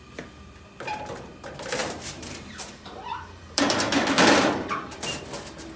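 Metal clattering as a gas oven is opened and a round metal pizza pan is handled. About three and a half seconds in comes a loud scrape as the pan slides onto the oven rack, and near the end a knock as the oven door shuts.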